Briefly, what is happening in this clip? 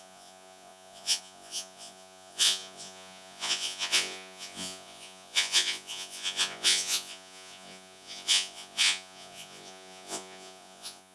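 Irregular sharp clicks and taps of a Nokia 6300 mobile phone being handled, its plastic shell and battery clicking as it is fitted and pressed, about twenty in all.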